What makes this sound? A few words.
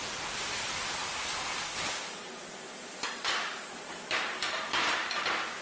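metalworking tools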